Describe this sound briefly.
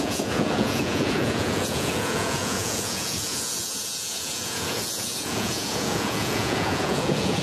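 Norfolk Southern coal train led by an EMD GP38-2 and an SD40-2 diesel locomotive sounding its horn.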